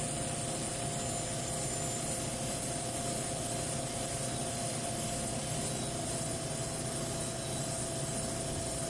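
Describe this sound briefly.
Induction heater running steadily: an even rushing drone with two steady tones in it, while it holds a steel bar at cherry red and the silver solder on a carbide tooth melts.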